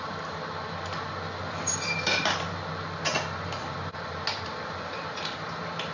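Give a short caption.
Scattered sharp metal clinks and clanks, about nine of them, over a steady low hum, as a steel axle bolt is worked through the front wheel hub, spacers and fork of a Doodle Bug DB30 mini bike. The axle is a stiff fit and has to be forced through.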